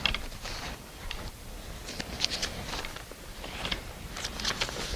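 Bible pages being leafed through: faint, crisp paper rustles and flicks in several short clusters.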